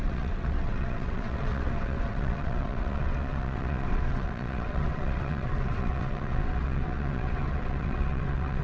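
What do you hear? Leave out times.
LAZ-42021 bus running along the road, heard from inside the passenger cabin: a loud, steady drone of engine and road noise.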